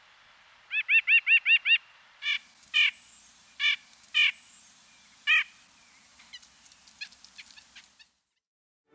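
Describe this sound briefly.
Red-breasted nuthatch calling.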